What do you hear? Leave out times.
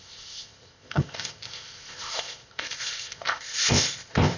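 Handling knocks and thumps from a round painted board on a paper-covered worktable.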